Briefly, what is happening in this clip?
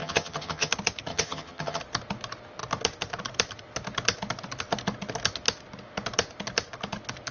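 Fast, continuous typing on a computer keyboard.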